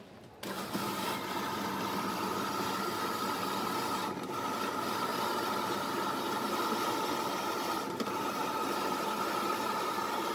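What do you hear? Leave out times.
Electric ice-shaving machine running and shaving a block of ice into a bowl: a steady motor whine over a grinding rasp.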